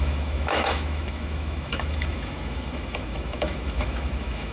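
Small clicks and taps of a metal pry tool and an opened phone being handled on a workbench, with a louder double clack about a second in and lighter ticks after it, over a low steady hum.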